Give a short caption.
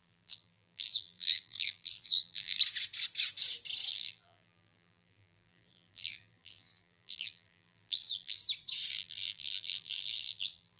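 A caged sogon songbird calling in two bouts: sharp high chirps and quick swooping whistles that run into a fast, dense chattering trill.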